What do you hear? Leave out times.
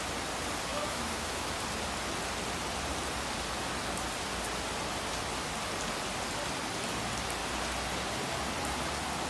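Steady rain falling during a thunderstorm: an even hiss with a few faint drip ticks.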